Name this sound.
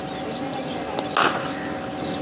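cricket bat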